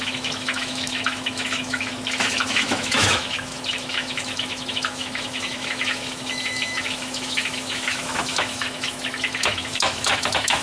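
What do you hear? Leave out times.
Grilled salmon pieces simmering in sake and dashi soy sauce in a saucepan.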